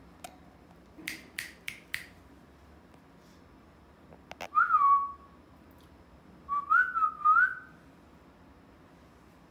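Alexandrine parakeet making four quick, sharp clicks, then a short whistle that falls in pitch, then a quick run of short rising whistles.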